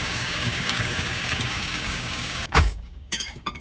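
Food sizzling in a frying pan, a steady hiss, cut off about two-thirds of the way through by a loud knock, followed by several light clinks of kitchenware.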